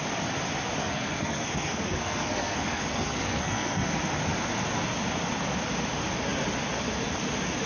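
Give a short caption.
Water spilling down an artificial rock waterfall: a steady, even rush of falling water.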